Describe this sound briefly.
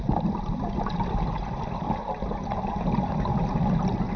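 Scuba diver breathing through a regulator underwater.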